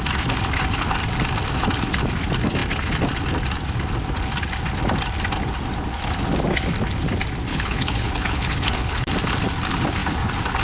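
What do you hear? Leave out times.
Steady wind and road noise on a camera microphone from a road bicycle on the move.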